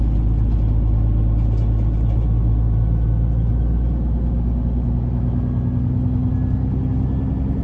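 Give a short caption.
A semi truck's diesel engine heard from inside the cab while driving, a steady low rumble.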